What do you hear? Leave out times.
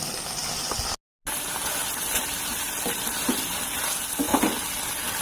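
String beans and chicken liver sizzling steadily as they stir-fry in a pan.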